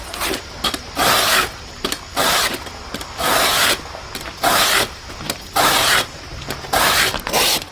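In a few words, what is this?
scraping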